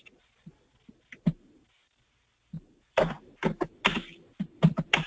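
Typing on a computer keyboard: a few light, scattered taps, then a quick run of keystrokes from about three seconds in.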